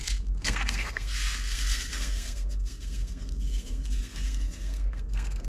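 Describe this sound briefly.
A paper packet of leek seed being torn open, crinkled and shaken in a gloved hand: rustling and tearing paper with a few sharp clicks.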